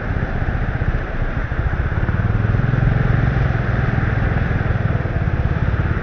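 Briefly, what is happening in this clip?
Motor scooter riding on a rain-soaked road: the engine runs steadily and swells and eases with speed, under a constant hiss of tyres on wet tarmac, rain and wind.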